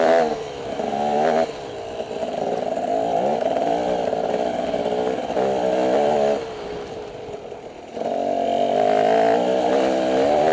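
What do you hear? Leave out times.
Off-road motorcycle engine revving hard, its pitch climbing as it accelerates and falling away each time the throttle is shut, over and over as the rider works along the trail.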